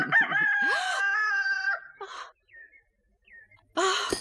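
A man groaning in pain, then a rooster crowing once: a long call that rises at the start and is then held. A short, shrill cry comes near the end.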